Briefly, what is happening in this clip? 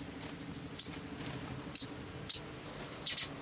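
A sunbird calling.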